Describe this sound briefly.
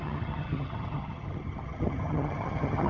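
Road traffic: a steady low rumble of wind on the microphone, with a vehicle passing by.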